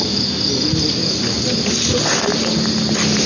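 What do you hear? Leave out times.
Insects droning in the trees: a steady, even high-pitched hum.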